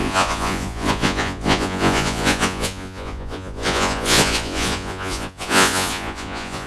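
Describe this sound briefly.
Cardboard boxes and packaging being handled: irregular rustling, scraping and light knocks as boxes are slid, lifted and set down.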